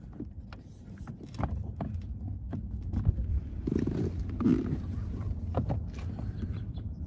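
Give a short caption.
Hands working the plastic steering column shroud halves of a Jeep Cherokee XJ back into place, with scattered light clicks and knocks of plastic under a low, uneven rumble of handling.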